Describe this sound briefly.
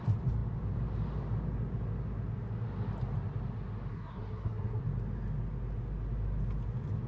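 A car driving: a steady low rumble of engine and road noise.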